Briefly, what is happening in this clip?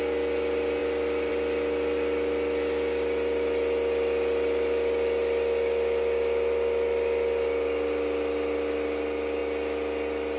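Pump motor of a handpan hydroforming rig running steadily, building the water pressure that bulges the steel shell into shape. A steady hum whose tones waver slowly.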